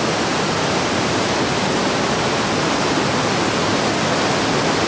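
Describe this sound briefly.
Whitewater of the Breitach river rushing and cascading through a narrow rock gorge.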